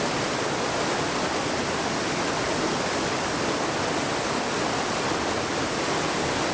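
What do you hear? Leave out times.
Small rocky stream cascading over boulders: a steady, unbroken rush of water.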